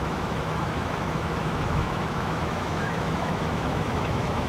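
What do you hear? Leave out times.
Steady low hum and hiss of background noise.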